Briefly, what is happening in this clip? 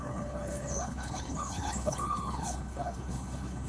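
Drawn-out animal calls.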